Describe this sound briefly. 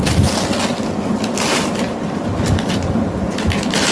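Brown kraft-paper parcel wrapping being torn and crumpled by hand: irregular crinkling rustles and rips.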